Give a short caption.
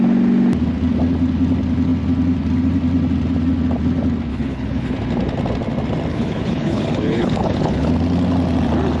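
Boss Hoss motorcycle's Chevrolet V8 heard from the saddle on the move.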